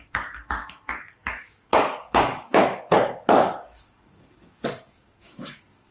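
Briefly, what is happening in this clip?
Percussive back massage.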